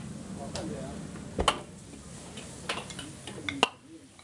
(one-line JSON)
{"title": "A-JIANG eel noodle阿江鱔魚 - Stir frying sound", "date": "2014-03-23 17:18:00", "description": "The cook stir and fry the eel. 鱔魚意麵快炒聲", "latitude": "23.00", "longitude": "120.20", "altitude": "7", "timezone": "Asia/Taipei"}